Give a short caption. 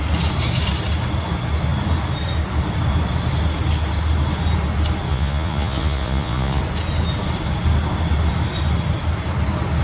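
High-pitched insect trilling in evenly pulsed runs that break off and resume several times, over a low steady hum.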